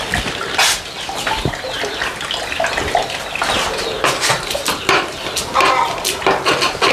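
A spoon knocking and scraping against a wooden form as thick doce de leite is spread and pressed into it, in irregular knocks, with hens clucking in the background.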